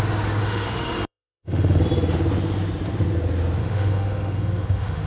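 A steady, loud low rumble with a droning hum, like a motor running, cut off by a brief silent gap about a second in.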